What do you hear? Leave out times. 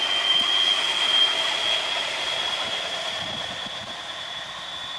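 Bombardier Incentro trams running past on their rails.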